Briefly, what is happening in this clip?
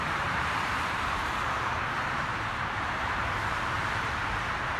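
Steady freeway traffic noise: an even hiss of car tyres on the roadway with a low rumble underneath.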